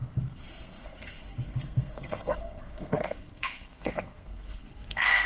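Forks clicking and scraping against plates as noodles are stirred, a light click every half second or so, with one louder knock and rustle near the end.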